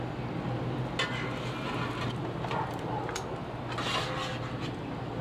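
Stainless steel ladle and hotel pan being handled on a steel griddle: one sharp metallic clink about a second in, a few lighter knocks, and a brief scraping swell a little past the middle.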